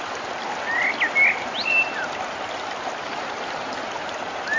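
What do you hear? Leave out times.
Masala and water simmering and bubbling in a nonstick pan.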